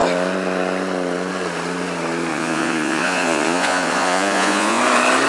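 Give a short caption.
Lifted Toyota 4Runner's engine pulling hard under load up a steep rocky climb, held at high revs with small rises and dips.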